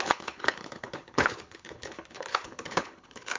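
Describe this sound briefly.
Hands opening a diecast model airliner's packaging: cardboard sliding and scraping, and a clear plastic blister cover crinkling and clicking as it is pried off the tray. Sharp clicks run throughout.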